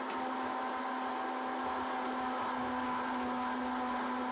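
Electric countertop blender running at one steady speed, a motor hum under an even whirring rush.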